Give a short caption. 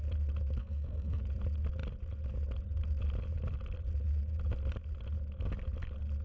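Mountain bike riding a bumpy dirt track, heard from a handlebar-mounted action camera: a steady, loud rumble of wind and rolling noise on the microphone, with frequent small clicks and rattles from the bike and tyres over the rough ground.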